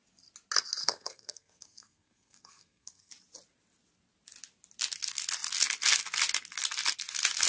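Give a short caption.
A crinkly clear plastic packet being crumpled and torn open by hand, in loud crackling bursts.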